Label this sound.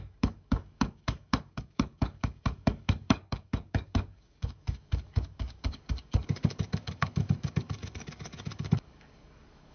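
dough handling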